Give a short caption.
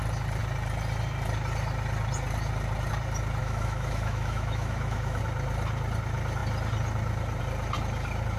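Mahindra tractor's diesel engine running steadily under load as it pulls a cultivator.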